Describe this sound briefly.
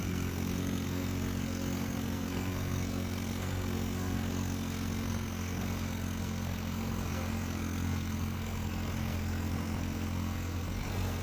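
Motorbike engine of a small converted car running at a steady pace while driving, heard from inside the cab: an even drone with no change in speed.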